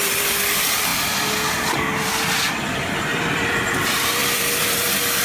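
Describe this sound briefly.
Blue Evolution S+ steam-vacuum cleaner's suction motor starting up.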